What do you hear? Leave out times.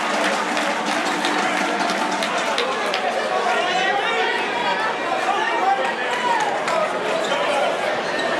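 Spectators' voices and chatter filling a gymnasium during a basketball game, with a basketball bouncing on the hardwood court.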